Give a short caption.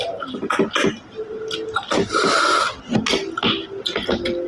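A person sucking cooked freshwater snails (bisukol) out of their shells, with wet lip smacks and little clicks of the shells.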